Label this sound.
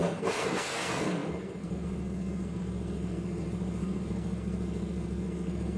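motorcycle engine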